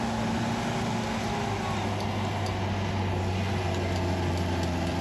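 A 4x4 SUV's engine running at low revs as it crawls through deep mud, a steady low drone that strengthens slightly about two seconds in.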